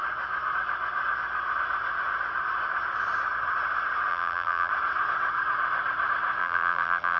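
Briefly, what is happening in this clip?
Sound-equipped N-scale PRR T1 duplex steam locomotive models running, their small on-board speakers playing a steady, high-pitched steam chuffing hiss.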